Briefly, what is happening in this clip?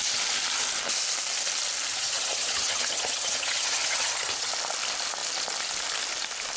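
Brook trout fillets sizzling as they fry in oil in a cast iron skillet over a campfire.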